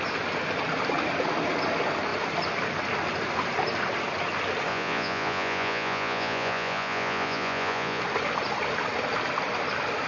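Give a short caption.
Steady rush of running water, like a stream or waterfall, unchanging throughout.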